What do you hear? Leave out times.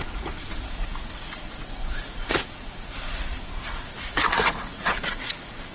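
Steel shovel blade striking and scraping into soil as dirt is dug out of a pit: a few sharp strikes.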